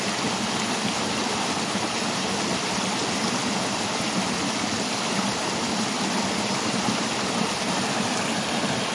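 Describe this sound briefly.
Small waterfall pouring out of culvert pipes into a shallow stream: a steady, unbroken rush of water.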